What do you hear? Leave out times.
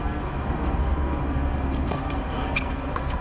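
Low steady rumble of a vehicle engine going by.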